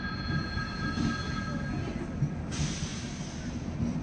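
Passenger coaches of a departing train rolling past with a steady rumble of wheels on rail. A high-pitched wheel squeal carries on until about two seconds in. A loud hiss starts just before three seconds in and lasts over a second.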